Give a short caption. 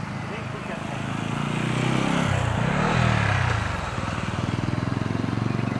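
Road vehicle engines running close by: a low engine drone that swells.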